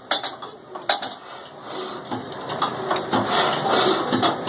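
Sharp metallic clinks and knocks from an old Ruston Hornsby stationary engine being started, with its heavy flywheel turning. A denser clatter builds up from about two seconds in.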